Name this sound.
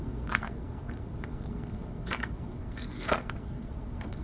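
packaging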